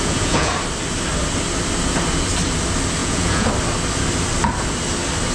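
Commercial dish-room machinery running: a steady loud rush with a constant low hum. A few light clanks of kitchenware come through, about half a second, three and a half and four and a half seconds in.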